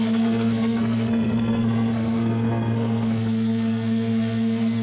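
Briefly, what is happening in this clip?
Steady hum of a hovering multirotor drone's motors and propellers, recorded on board, holding one pitch throughout.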